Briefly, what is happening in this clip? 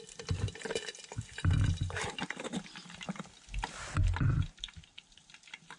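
Popcorn kernels starting to pop in a lidded pot of hot oil over a small charcoal stove: scattered single pops.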